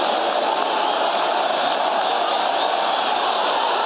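Football stadium crowd: a steady din of many voices with no single voice standing out.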